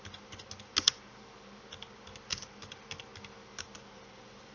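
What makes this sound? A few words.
clicks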